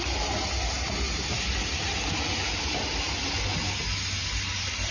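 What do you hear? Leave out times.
Automatic cup labeling machine running: a steady mechanical hiss over a low hum.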